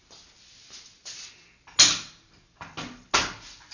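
Strong SewTites quilting magnets snapping into place on the longarm quilting frame: a series of sharp clacks, the loudest about two seconds in, another just after three seconds and a last one at the end.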